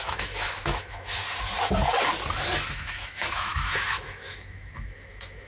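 Diamond painting canvas with its plastic release film rustling and crinkling as it is handled and pressed flat on a table, with a few short, soft knocks spread through.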